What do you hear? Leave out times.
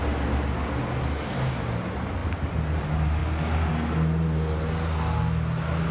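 Old Škoda trolleybus standing with its doors open, giving off a steady low hum that shifts in pitch now and then, over the noise of street traffic.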